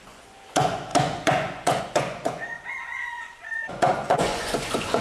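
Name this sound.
rooster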